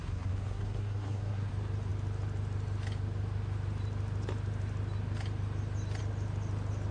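Vehicle engine idling: a steady low hum that holds without change, with a few faint clicks over it.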